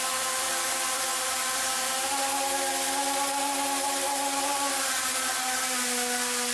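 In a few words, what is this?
propeller motor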